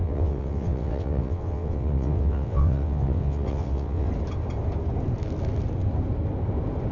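Steady low rumble of a passenger train running, heard from inside the coach, with scattered faint clicks and one louder knock about two and a half seconds in.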